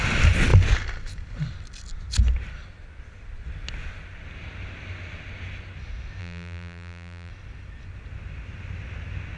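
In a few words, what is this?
wind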